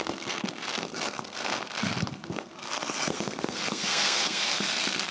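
Fireworks display: a rapid run of bangs and pops from bursting aerial shells, over a dense crackling hiss that thickens about halfway through.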